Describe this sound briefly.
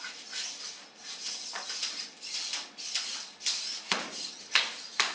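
Small humanoid wrestling robots' servo motors whirring, with their metal limbs and feet clattering and knocking against each other and the ring floor.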